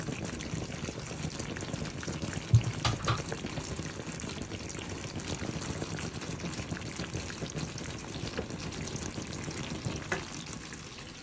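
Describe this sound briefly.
Beef and onion slices simmering in their sauce in a pan, a steady bubbling sizzle with fine crackles.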